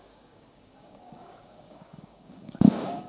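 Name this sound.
thud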